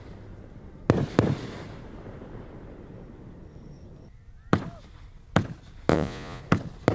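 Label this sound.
fireworks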